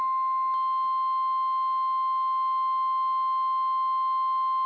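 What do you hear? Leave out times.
NOAA Weather Radio 1050 Hz warning alarm tone, one loud, steady, unbroken tone from weather radio receivers.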